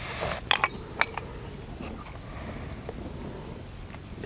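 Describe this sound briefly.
Handling grilled snails.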